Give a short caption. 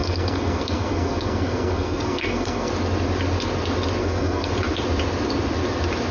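Pakora batter frying in hot oil in a pan: a steady bubbling hiss with scattered pops and crackles as fresh spoonfuls of batter go in. A steady low hum runs underneath.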